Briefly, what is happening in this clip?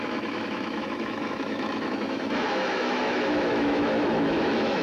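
Loud, steady din of a crowded indoor car-show hall.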